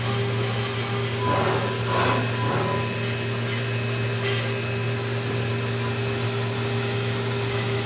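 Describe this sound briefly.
5-axis CNC milling machine running steadily while its spindle and tapered cutter mill a laminated katsura wood carving: an even whirring machine noise with a steady hum.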